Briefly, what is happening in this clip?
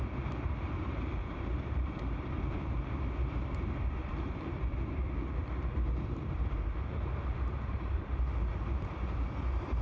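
Steady wind rush on the microphone mixed with the engine and road noise of a Honda Vario 125 scooter cruising at speed.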